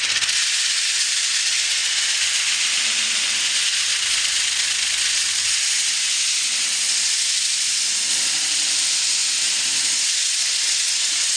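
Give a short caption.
Homemade sanding jig's abrasive pressed against a wooden spindle turning on a lathe.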